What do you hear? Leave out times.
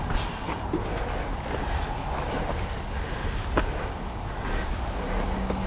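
Mountain bike rolling fast down a dirt and rock trail: the bike rattles over the bumps, with tyre and rushing-air noise.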